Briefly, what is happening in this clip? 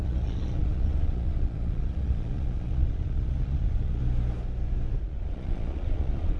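Motorcycle engine running at cruising speed under wind and road noise, its note rising and falling gently with the throttle.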